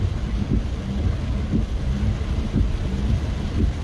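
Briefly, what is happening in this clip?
Heavy rain drumming on a car's roof and windshield, heard from inside the cabin as a dense patter of taps over a steady low rumble.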